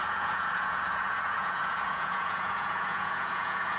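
A steady whir with a faint low hum underneath, holding level with no distinct events.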